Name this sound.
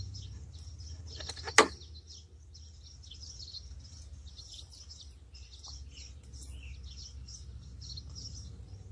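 bird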